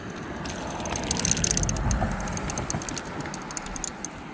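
Spinning reel being cranked quickly to reel in a hooked trout: a fast run of fine clicks with a low rumble of handling underneath.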